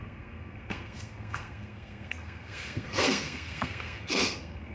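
Two loud sniffs right at the microphone, about a second apart, with light knocks and clicks from the phone being handled.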